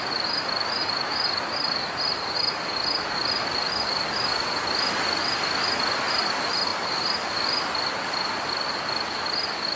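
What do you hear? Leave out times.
Insects chirping: a high, rapidly pulsing trill that keeps on evenly over a soft hiss.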